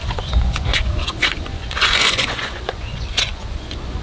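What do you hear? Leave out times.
Husk sheaths being peeled and torn off a fresh bamboo shoot by hand: irregular crackling snaps and short tearing rips.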